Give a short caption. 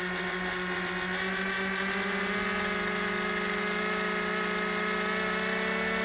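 Small electric motor and propeller of a Yellow Bee RC airplane heard from the onboard camera in flight: a loud, steady buzzing whine.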